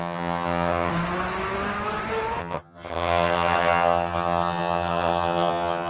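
Tesla Semi electric truck accelerating, its electric drive motors whining in a pitch that climbs steadily over tyre and road noise. The sound cuts out abruptly about two and a half seconds in, and a second clip of the truck follows with a louder whine that rises, then levels off.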